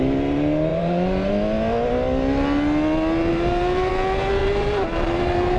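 2016 BMW S1000RR's inline-four engine accelerating, its pitch climbing steadily through the gears and dropping sharply at an upshift about four and a half seconds in and again at the very end.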